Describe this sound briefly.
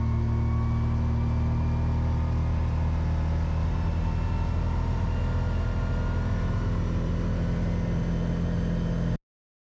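ATV engine running under way, with a whine that rises slowly in pitch as it gains speed.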